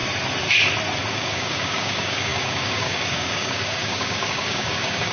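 Thick creamy egg korma gravy boiling in a metal pan: a steady bubbling hiss, with one short, sharp louder sound about half a second in.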